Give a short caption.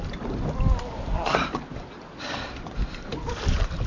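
Wind buffeting the microphone in repeated gusts, over sea water washing along the boat's hull, with scattered clicks and knocks from the rod and reel being worked.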